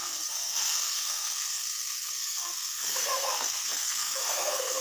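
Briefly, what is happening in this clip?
Potato pieces frying in hot oil in a pan: a steady sizzling hiss, with occasional stirring in the pan.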